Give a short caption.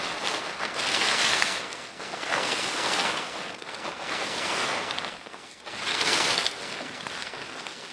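Plastic tarpaulin rustling and crinkling as it is pulled and handled over a wooden pole frame.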